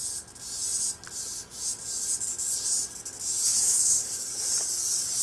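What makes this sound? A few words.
cicada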